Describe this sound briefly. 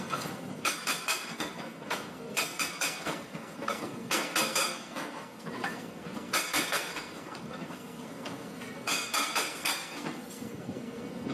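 CMB CM 650 hydraulic breaker hammering concrete rubble.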